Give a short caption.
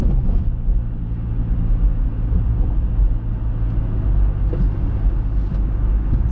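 Car driving on a town street: a steady low rumble of road and wind noise.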